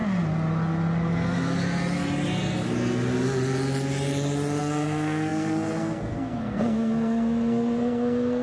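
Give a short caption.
Vintage racing sports cars accelerating hard past one after another. Their engines climb in pitch through each gear, with sudden drops at every upshift.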